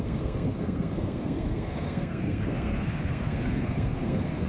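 Sea surf breaking and washing up the beach in a steady rush, with wind buffeting the microphone.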